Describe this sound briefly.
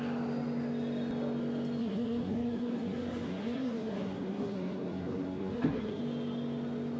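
Steady low machine hum with several fixed tones and no change in pitch.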